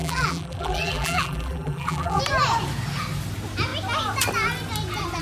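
Children's voices chattering and calling out, high-pitched and rising and falling, with a few sharp knocks in between.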